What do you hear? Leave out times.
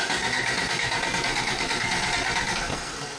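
Toyota pickup engine cranking on its starter without firing, ignition disabled, for a compression test.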